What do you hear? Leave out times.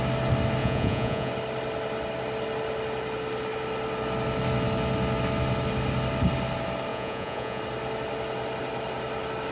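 Heavy diesel engine of a Goldhofer modular heavy-haul trailer rig running steadily with a constant hum.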